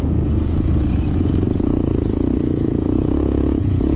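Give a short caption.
Enduro dirt-bike engine running hard on the throttle, its revs rising and falling continuously as the rider accelerates, backs off and shifts, with a few light clicks and clatter over it.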